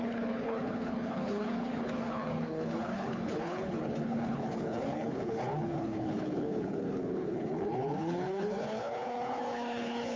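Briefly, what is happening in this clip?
Engines of several racing boats running flat out at once, their pitches sliding up and down and crossing as the boats pass and turn.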